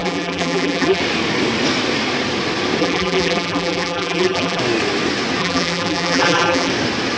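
Several motorcycle engines idling together in a queue. Near the end comes one short, loud burst.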